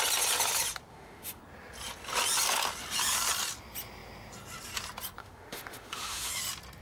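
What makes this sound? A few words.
RC car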